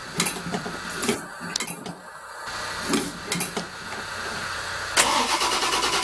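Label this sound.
car engine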